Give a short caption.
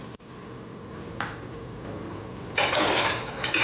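Spatula working soaked rice and green peas in the stainless steel inner pot of an electric pressure cooker: a few light clicks.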